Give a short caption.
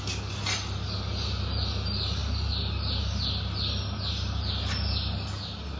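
Handling sounds of plastic deli containers and metal snake tongs: a few sharp clicks.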